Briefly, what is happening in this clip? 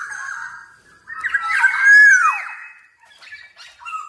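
Black-naped oriole (kepondang) singing: fluty whistled phrases with curving, down-slurred notes.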